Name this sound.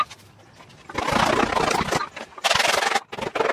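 leather glove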